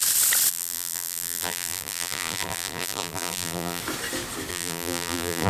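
Fine 1200-grit sandpaper rubbed by hand over a wooden block: a steady, soft, scratchy hiss for about two seconds, then lighter scattered rustles and small taps, with a short low thump near the end.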